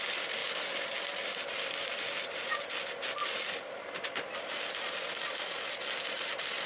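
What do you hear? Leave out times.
Shielded metal arc (stick) welding with a cellulosic 6010/6011-type electrode.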